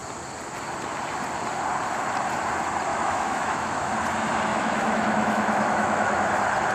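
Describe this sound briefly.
Outdoor background noise: a broad rushing sound that swells and fades and swells again, over a steady high drone.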